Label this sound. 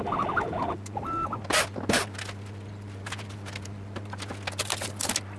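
CNC machine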